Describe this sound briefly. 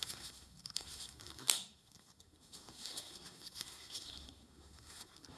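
Nitrile-gloved fingers and a metal key blade scraping and rubbing at a plastic BMW remote key fob while prying off its battery cover.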